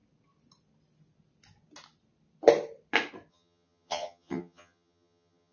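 Short clicks and knocks of kitchen things being handled as frosting ingredients go into a pan, about six in all, the loudest near the middle.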